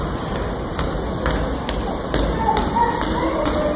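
A child's footsteps on a stage floor: a row of light taps and thuds, about two a second, starting about a second in.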